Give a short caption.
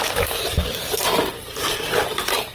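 Plastic packaging crinkling in short, scattered bursts, with a few light knocks, as hands rummage through plastic air pillows and plastic-wrapped tins in an opened cardboard box.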